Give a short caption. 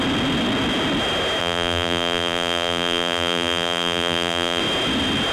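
Radio-controlled model airplane's motor and propeller running loud in flight, picked up by an onboard camera.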